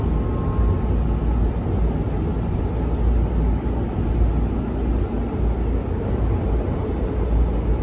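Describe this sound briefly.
Cabin noise of a Calgary CTrain light-rail car under way: a steady low rumble of the wheels on the rails.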